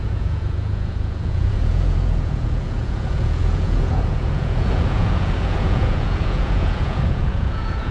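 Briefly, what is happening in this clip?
Steady low rumble of road and wind noise from travelling along a street in a moving vehicle, heaviest in the bass.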